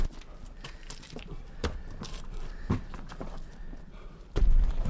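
Footsteps on a mountain trail: irregular crunching steps about once a second, with a low rumble coming in near the end.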